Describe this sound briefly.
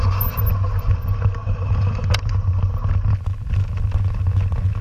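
Mountain bike rolling fast over a dirt and stone forest track, heard through a camera riding on the bike: a steady low rumble with constant rattling and short knocks from the bumps and stones.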